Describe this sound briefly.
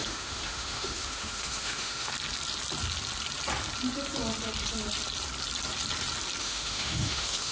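Pieces of meat frying in fat in a pan.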